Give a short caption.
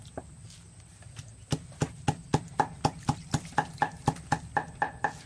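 Cleaver chopping dried red chillies on a thick wooden chopping block.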